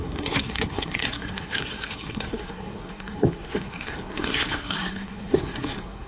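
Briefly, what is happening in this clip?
Fingers stirring and squeezing a pile of plastic snowflake sequins in a glass bowl: an uneven crunchy rustle of many small ticks and crackles.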